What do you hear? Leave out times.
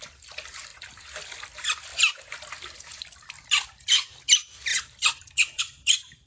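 A baby macaque making high-pitched squeaks again and again in quick runs while it is being washed. Water trickles and drips faintly into a steel basin underneath.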